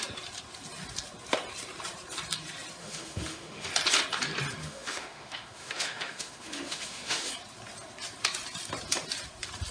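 Sheets of paper rustling and shuffling as they are handled and leafed through close to a microphone, with scattered light clicks and knocks. The longest rustle comes about three and a half seconds in.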